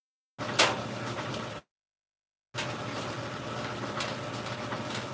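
Large planetary stand mixer running, its beater churning batter in a steel bowl: a steady machine hum with a sharp knock about a second in. The sound cuts out completely twice, for about a second each, at the start and about two seconds in, the kind of gap a lagging live-stream connection leaves.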